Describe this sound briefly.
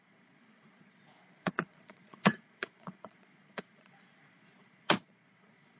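Computer keyboard keys clicking as a command is typed, in irregular, scattered strokes with a few louder key presses.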